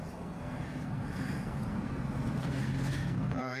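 A motor vehicle engine running with a steady low hum that grows gradually louder.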